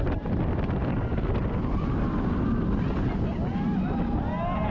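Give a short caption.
Loud wind noise on the microphone of a rider on a moving B&M hyper roller coaster, with riders' screams and shouts rising over it several times.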